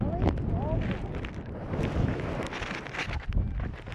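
Wind buffeting a small action camera's microphone during a tandem parachute landing, starting abruptly just after the start, with a few short voice sounds and scattered knocks from the harness and gear.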